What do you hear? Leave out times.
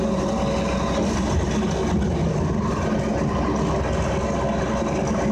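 Loader engine running steadily under load while raking snow, heard from the operator's seat.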